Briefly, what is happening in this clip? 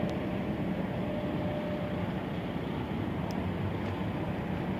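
Steady rumble of road traffic.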